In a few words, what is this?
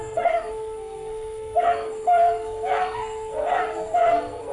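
dog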